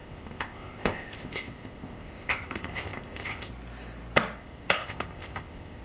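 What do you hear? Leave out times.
A ratchet clicking in short strokes, with scattered sharp metal clicks and taps, as a hose clamp on a motorcycle carburetor is tightened.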